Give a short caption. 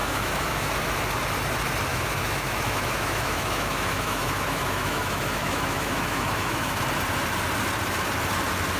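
Engine-driven Tân Việt rice threshing machine running steadily with a constant low drone while bundles of rice stalks are fed into its threshing drum.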